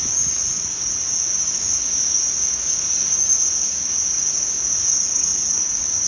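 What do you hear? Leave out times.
Insects in the orchard trees making one unbroken high-pitched drone that grows steadily louder.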